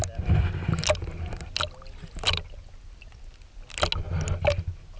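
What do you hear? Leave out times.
Water splashing and slapping at the side of a small boat as a caught guapote is held and let go in the water: a string of irregular sharp splashes over a low rumble.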